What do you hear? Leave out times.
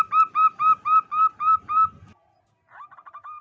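Female zebra doves calling in heat, the call used to lure males.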